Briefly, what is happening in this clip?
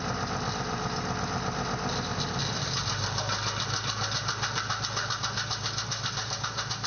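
Wood chipper running under load as branches are fed in, its engine note under a fast, continuous chopping clatter.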